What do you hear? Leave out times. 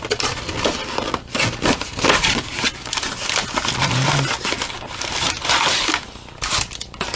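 Plastic shrink-wrap crinkling and tearing as it is stripped off a cardboard box of trading cards, with irregular crackles and a few sharper snaps along the way.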